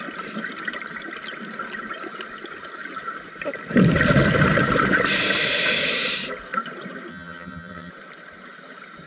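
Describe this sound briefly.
Scuba diver breathing out through a regulator.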